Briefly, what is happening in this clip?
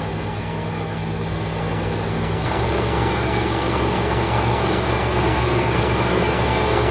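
Two V8-driven airplane propellers running as wind machines, the engine drone and rushing air growing steadily louder as they are pushed toward 115 mph.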